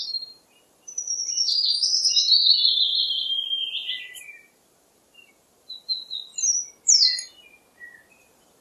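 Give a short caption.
Small birds chirping and singing in short high-pitched phrases with pauses between them.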